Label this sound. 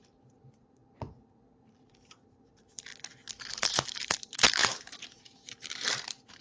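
foil wrapper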